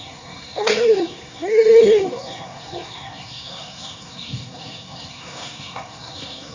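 Baby giving two short vocal sounds about a second apart, each rising then falling in pitch, over a steady background of small birds chirping.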